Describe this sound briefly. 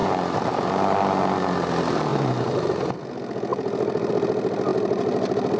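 Dirt bike engine coming off the throttle, its revs falling as the bike slows.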